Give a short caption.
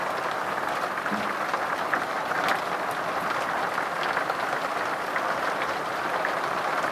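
Steady rain falling on a motorhome's roof and windows, heard from inside, with scattered ticks of single drops.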